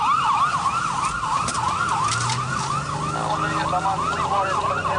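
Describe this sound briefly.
Police car siren on a rapid rising-and-falling yelp, heard from inside a patrol car in pursuit.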